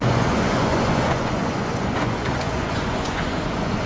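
A steady, loud outdoor noise like passing road traffic, cutting in suddenly just after the start and holding level, with a few faint clicks.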